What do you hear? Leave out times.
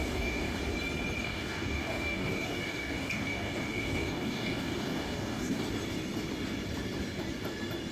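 Freight train passing through.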